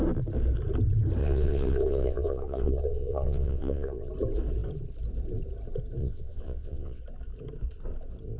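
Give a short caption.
Muffled underwater sound heard through a camera's waterproof housing: low rumbling water movement and gurgling.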